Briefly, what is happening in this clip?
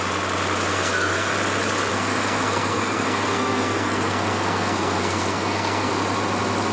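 Engine of a Unimat track tamping machine running steadily, with a constant low hum.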